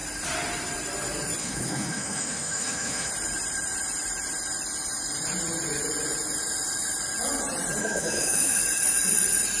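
Steady machine hiss with several thin, high-pitched whining tones from a handheld laser welding setup, growing gradually louder. Muffled voices sit faintly underneath.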